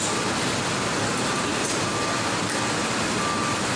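Steady room tone: an even hiss with no speech, broken only by a few faint clicks.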